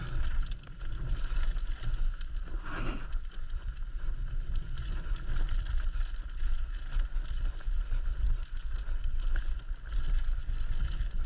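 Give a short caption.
Mountain bike ridden fast downhill over rough ground: tyres rolling over dirt and rocks and the bike rattling and knocking over bumps, under heavy wind rumble on the action camera's microphone.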